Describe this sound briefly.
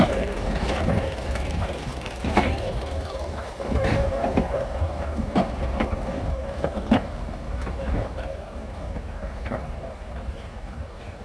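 Class 108 diesel multiple unit moving slowly past, its underfloor diesel engines running with a steady low rumble while the wheels click over rail joints and pointwork.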